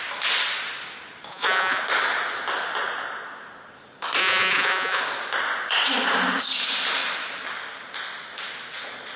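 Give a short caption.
Table tennis rallies: the ball clicks sharply off the paddles and the table in quick series, in several bursts with short pauses between points.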